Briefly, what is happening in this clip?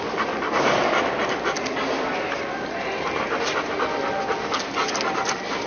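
A dog panting steadily.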